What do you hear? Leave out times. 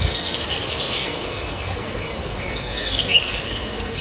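Several songbirds singing.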